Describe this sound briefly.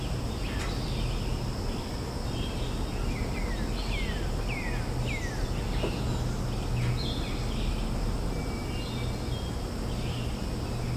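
Outdoor ambience of birds calling: many short chirps that drop quickly in pitch, coming in clusters, over a steady high insect drone.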